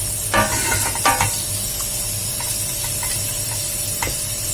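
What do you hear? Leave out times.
Diced lamb simmering in its own juices, with no water or oil added, in a stainless steel pot, while a wooden spoon stirs it and knocks and scrapes against the pot.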